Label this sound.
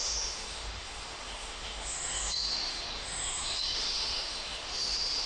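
songbird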